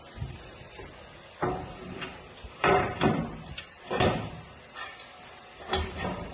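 Panels of a tile display stand moved by hand in their metal frames: a series of about five knocks and clatters, the loudest about two and a half seconds in.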